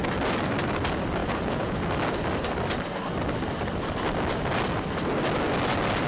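Wind buffeting a microphone held out of the window of a moving passenger coach, very loud and close to overloading, over the running noise of the train.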